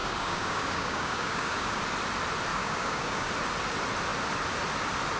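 Steady rushing of water pouring over a low dam spillway, an even unbroken noise.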